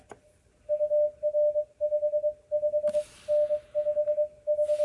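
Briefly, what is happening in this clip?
Morse code (CW) from an HF transceiver: a single steady tone keyed on and off in dots and dashes, with brief pauses between groups.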